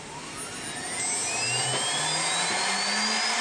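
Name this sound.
CNC router spindle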